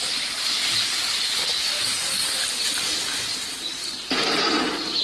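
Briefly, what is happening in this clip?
Chopped green apples and green tomatoes sizzling in oil in a steel wok over a wood-fired grill, a steady hiss.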